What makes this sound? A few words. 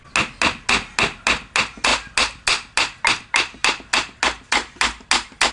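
hammer and chisel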